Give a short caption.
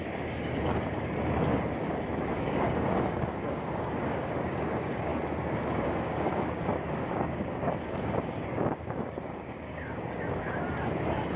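Wind rushing over the microphone of a moving motorcycle, with the motorcycle's running noise underneath, steady through the ride.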